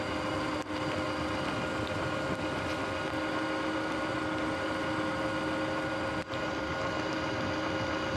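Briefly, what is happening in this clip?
Sur-Ron X electric dirt bike's motor whining as it rides.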